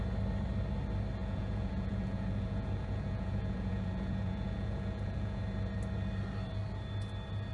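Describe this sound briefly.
Helicopter turbine engine and rotor heard from inside the cabin while lifting off and climbing.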